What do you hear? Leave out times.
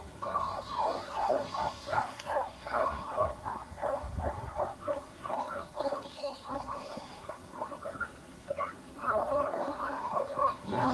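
A pack of American foxhounds baying far off, many calls overlapping continuously: the hounds giving tongue as they run a hare's scent.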